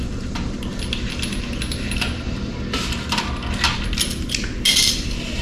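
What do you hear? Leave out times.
Spline roller tool pressing rubber spline into the channel of a metal screen-door frame.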